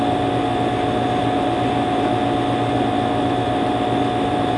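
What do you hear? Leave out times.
Steady background hum with a faint hiss, several fixed tones over an even noise, as from an electrical appliance or motor running in the room.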